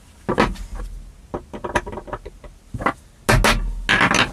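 Hand-drill parts knocking and clicking as they are handled on the workbench: one sharp knock about half a second in, scattered lighter clicks, then a cluster of loud knocks about three and a half seconds in.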